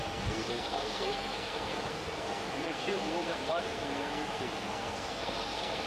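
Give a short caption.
A road vehicle drives past.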